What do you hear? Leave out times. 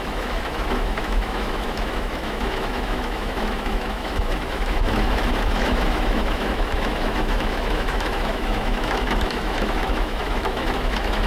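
Steady rain pattering on window glass, with a low steady rumble underneath.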